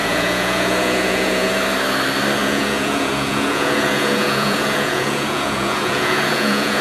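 Eureka heavy-duty commercial upright vacuum cleaner running on a rug: a steady motor whine over the rush of air. It sucks itself down onto the carpet, which the owner puts down to the height not being adjusted right.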